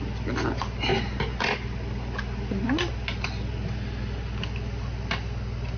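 A small jewellery box and its bag being handled and opened by hand: rustling with scattered sharp clicks and taps, the loudest about one and a half seconds in, over a steady low hum.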